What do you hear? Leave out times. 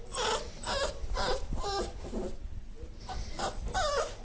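Staffordshire Bull Terrier puppy whining.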